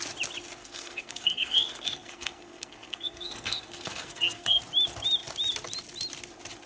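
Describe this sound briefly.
Turkey poults peeping.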